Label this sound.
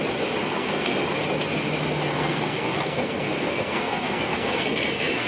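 train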